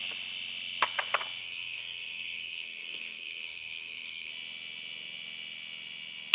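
Insects buzzing steadily, with a few small clicks about a second in, then near the end a single sharp, loud shot from a Glock 43 9mm subcompact pistol firing a 135-grain Hornady Critical Duty round, dying away over about a second.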